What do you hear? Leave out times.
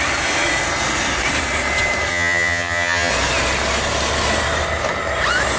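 Radio-controlled toy dump truck's electric motor and gears whining as the truck drives.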